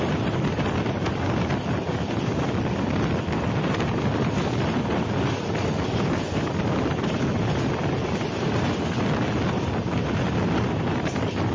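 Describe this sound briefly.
Express passenger train running at about 130 km/h, heard from beside the coach: a steady, loud running noise of wheels on rails, mixed with wind on the microphone.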